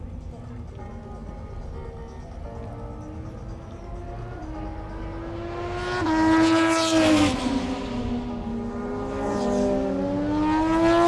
british motorcycle grand prix 2022 ... moto two free practice three ... bridge on wellington straight ... dpa 4060s clipped to bag to zoom h5 ... plus disco ...
6 August 2022, ~11:00